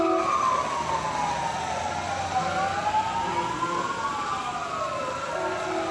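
Several emergency-vehicle sirens on passing fire engines and a police van, wailing together in slow, overlapping rising and falling glides. Short steady horn blasts sound near the start and again about three and a half and five and a half seconds in.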